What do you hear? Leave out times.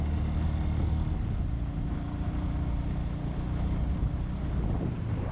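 Bajaj Avenger 220 single-cylinder motorcycle engine running under way, its pitch shifting in steps as speed and gears change.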